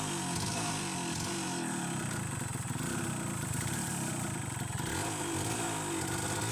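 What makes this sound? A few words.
motorcycle engine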